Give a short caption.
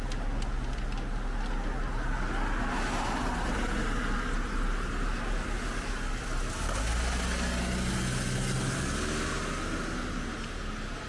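Road traffic: motor vehicles passing on a street.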